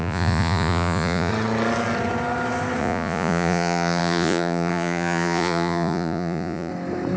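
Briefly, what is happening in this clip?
Several small race cars' engines running hard on a dirt track, overlapping one another. Their pitch repeatedly climbs as they accelerate through the gears and drops as they lift off or shift.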